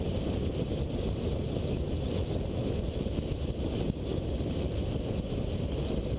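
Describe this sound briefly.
Motor vehicle driving on a road.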